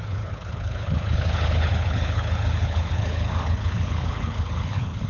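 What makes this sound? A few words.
engine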